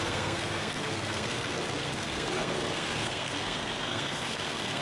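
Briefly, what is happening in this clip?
Steady background noise of a working stall kitchen.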